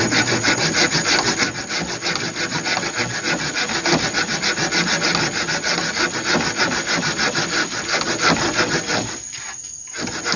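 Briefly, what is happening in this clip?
Rapid rasping strokes of a hand tool working wood.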